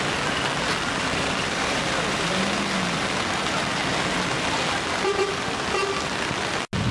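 Steady rush of muddy floodwater in the street mixed with traffic noise, with a brief car-horn toot about five seconds in. The sound drops out for an instant near seven seconds and comes back louder and deeper.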